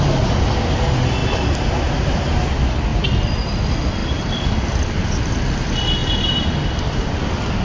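Steady traffic noise of cars passing on a city road, with a short car horn toot right at the end.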